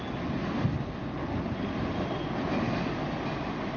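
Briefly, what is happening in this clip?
Passenger express train running through a station at speed: a steady rush of coach wheels on the rails with a few clicks over rail joints. It fades slowly as the last coach draws away.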